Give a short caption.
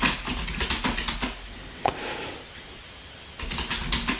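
Computer keyboard being typed on in short runs of keystrokes with brief pauses between them.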